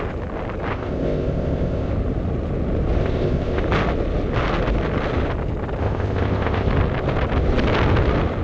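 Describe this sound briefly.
Wind buffeting the microphone of an action camera on a moving bicycle.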